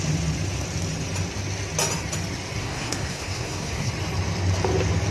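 Gas stove burner flames running steadily with a low roar and hiss under whole eggplants charring directly on them, with a few faint clicks about two seconds in.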